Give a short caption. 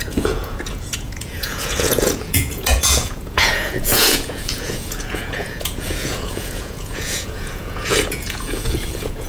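Forks and spoons clinking and scraping on plates and steel pots, with chewing in between.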